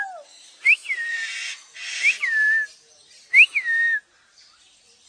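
A person whistling four short calls about 1.3 seconds apart, each swooping up sharply and then dropping to a held lower note.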